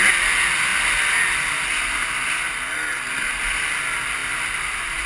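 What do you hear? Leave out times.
Honda CR250 two-stroke dirt bike engine heard from the rider's helmet, its pitch rising and falling with the throttle while riding a rocky trail.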